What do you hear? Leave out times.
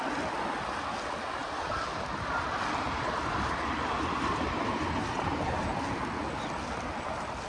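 Wind rumbling on the microphone of a moving road bike, with road traffic going by.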